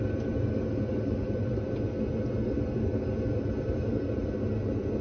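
A steady low rumble with an even hiss and a faint steady high tone, unchanging throughout, like machinery running in the background.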